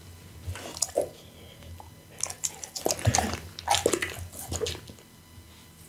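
Pit bull licking food scraps off a tabletop and chewing, a run of short wet licks and smacks that is busiest in the middle.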